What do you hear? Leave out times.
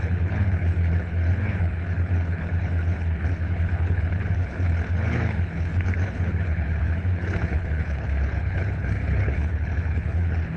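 Dirt bike engine running steadily and loud while riding a bumpy forest trail, heard from a GoPro mounted on the bike.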